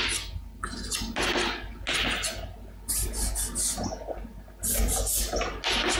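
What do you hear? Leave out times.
Chalk writing on a chalkboard: faint, irregular scratches and taps as each stroke is drawn.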